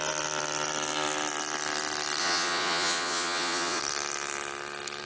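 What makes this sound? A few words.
model aircraft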